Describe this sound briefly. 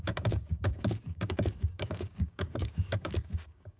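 Steel wrenches clicking and clinking on the nut at the top of a rear shock absorber as it is undone, the pin held with an adjustable wrench.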